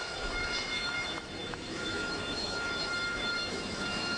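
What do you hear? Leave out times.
Rolls-Royce Pegasus turbofan of an EAV-8B Harrier II Plus running at power: a loud, steady jet roar with several high whining tones held throughout.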